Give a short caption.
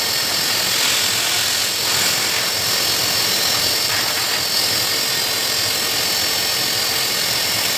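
Hose-type pet blower dryer running, blasting air through its nozzle into a Saint Bernard's coat: a steady, loud rushing of air with a constant motor whine.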